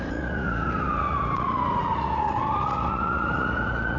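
Siren wailing: one slow fall in pitch over about two and a half seconds, then a rise back up.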